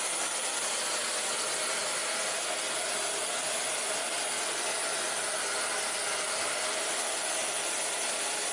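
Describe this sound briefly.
Hand-held dryer blowing steadily, a constant airy hiss, drying freshly applied glitter glue and paint so they set quickly.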